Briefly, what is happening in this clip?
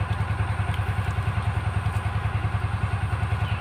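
A small engine running steadily, a low hum with a fast, even pulse.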